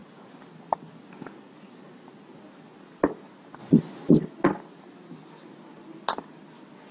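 Marker pen on a whiteboard: short taps and scrapes as numbers are written on the board, about seven sharp ticks spread unevenly, the loudest a little past four seconds in.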